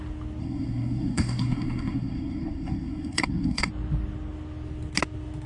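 Keys typed quietly on a computer keyboard, followed by four sharp loud clicks in two pairs, each pair about half a second apart.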